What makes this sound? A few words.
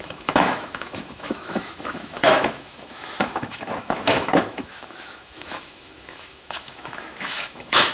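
bumper clips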